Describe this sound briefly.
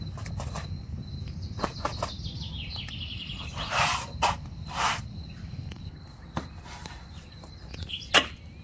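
A steady high insect trill with a few bird chirps. Scattered sharp knocks and taps come over it.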